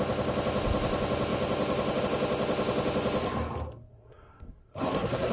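Small variable-speed belt grinder running with a freshly fitted coarse abrasive belt, on a test run to check the belt's tracking, with a fast, even pulse. About three and a half seconds in it winds down and stops, and about a second later it starts up again.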